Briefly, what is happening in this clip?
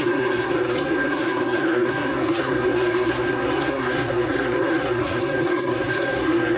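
Shop Fox hobby metal lathe running steadily, its motor and drive giving a constant whine of several pitches while it turns down a 1-inch steel pipe with a slow, light cut.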